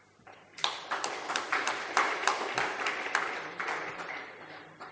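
Audience applauding, a crowd of hands clapping that starts about a second in, then fades out near the end.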